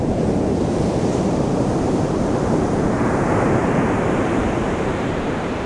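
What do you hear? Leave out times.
Ocean surf breaking on a beach: a steady rush of waves that swells and eases in about three slow surges.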